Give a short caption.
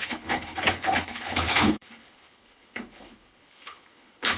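Wood being worked and handled: irregular sharp knocks and taps.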